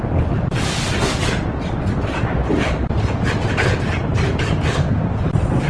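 Small steel putty knife scraping and spreading white paste along the edge of a concrete countertop in repeated short strokes, about two a second, with a longer, stronger stroke about half a second in.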